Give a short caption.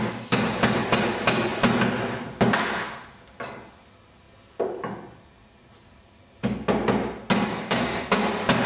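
A hammer tapping neoprene bushes into the tubes of steel clutch and brake pedals and their mounting bracket, in runs of quick light taps.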